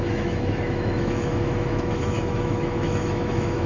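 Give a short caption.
Claas Lexion combine harvester running at work, a steady machine drone heard from inside the cab.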